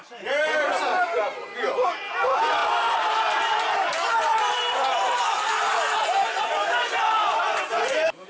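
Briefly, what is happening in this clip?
Many voices of football players and sideline spectators shouting and calling over one another during an amateur match.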